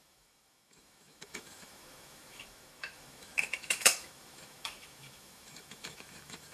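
Samsung 60mm F2.8 macro lens and its plastic cap being handled: scattered small clicks and light taps, starting about one and a half seconds in, with the sharpest click about four seconds in.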